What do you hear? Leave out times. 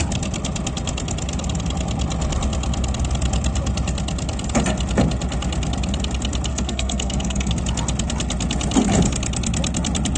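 Diesel engine running steadily with a fast, even chugging.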